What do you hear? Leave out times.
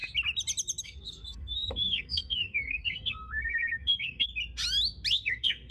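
Oriental magpie-robin (kacer) singing without a break: a varied string of sliding, whistled phrases, broken several times by fast rattling trills.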